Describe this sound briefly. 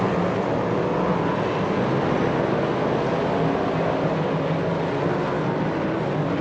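A pack of superstock stock cars racing: several engines running at once, their revs rising and falling in waves as the cars go round the track.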